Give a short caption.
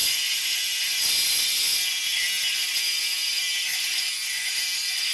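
Cordless Metabo SSE 18 LTX BL reciprocating saw cutting through cast iron pipe: a steady motor whine under a harsh metal-on-metal rasp from the blade.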